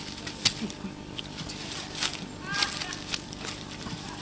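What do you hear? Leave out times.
Scattered sharp knocks and rustling from manual work with hand tools among felled logs and brush.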